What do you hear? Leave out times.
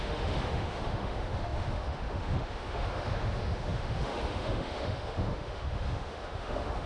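Wind buffeting the microphone in gusts over the steady wash of surf against the jetty.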